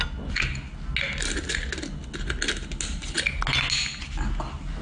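Wooden spoon stirring sauce in a small glass bowl, giving scattered light knocks and clinks against the glass.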